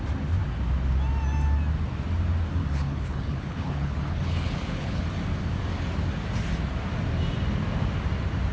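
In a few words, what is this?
cat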